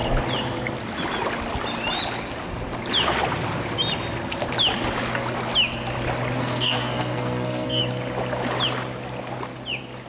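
A bird repeating a short, falling call about once a second, over a steady low hum and a soft background hiss.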